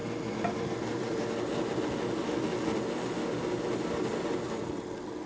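Countertop electric blender running on low, its motor giving a steady hum while it churns chopped pineapple and simple syrup into a thick purée.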